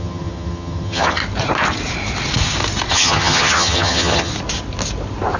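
Sheets of paper rustling and crinkling as they are handled, in a run of bursts lasting about four seconds with a few smaller rustles near the end.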